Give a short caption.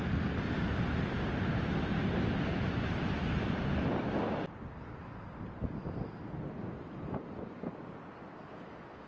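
Aircraft passing overhead.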